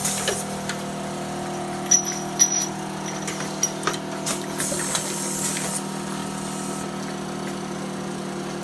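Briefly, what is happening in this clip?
Automated rotary indexing machine for filling and vacuum-capping blood sample tubes, running. Its motors hum steadily while pneumatic pick-and-place arms click and clack.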